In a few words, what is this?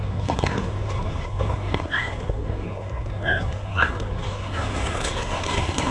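dog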